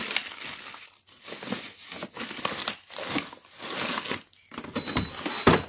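Plastic bags of frozen food rustling and crinkling as they are shifted about in a freezer drawer, ending in a few heavier knocks. A faint high steady beep comes and goes in the background.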